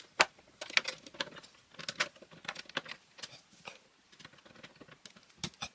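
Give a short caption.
Small clicks and taps of parts and screws being handled on an opened Kenmore 158 sewing machine.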